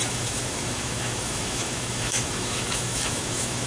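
Game cards being handled and laid down: a few faint clicks and one sharp snap about two seconds in, over a faint low hum.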